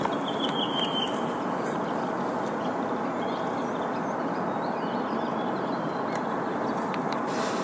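Steady rushing outdoor background noise, with a short high bird call about half a second in.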